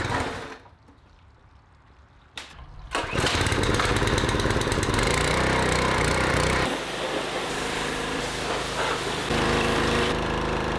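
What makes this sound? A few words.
pressure washer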